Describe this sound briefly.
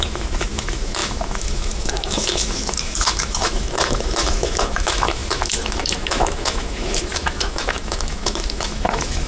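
Biting and chewing frozen ice coated in matcha powder: a long run of irregular crunches and crackles as the ice breaks between the teeth.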